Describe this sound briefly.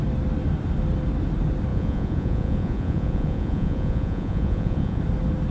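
Airliner cabin noise: a steady, deep rumble of engines and rushing air.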